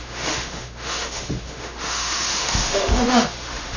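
A heavy cardboard mattress box being tipped upright and shifted on the floor: scraping and rustling of the box, with low thuds a little past halfway and a brief low vocal sound among them.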